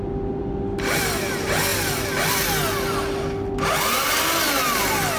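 AEG cordless drill, powered from a 24 V transformer and rectifier in place of its battery and mounted in a homemade drill-press stand, running in forward rotation. It is switched on in three short bursts, each winding down in pitch as the motor coasts. About three and a half seconds in it runs for around two seconds, winds down, then starts again at the end. A steady hum runs underneath.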